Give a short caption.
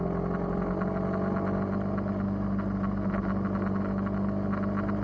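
A vehicle engine running on the move, its pitch climbing slowly as it gathers speed.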